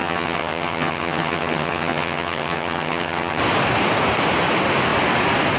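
Fast-flowing stream water below a waterfall, rushing steadily as an even hiss with no breaks.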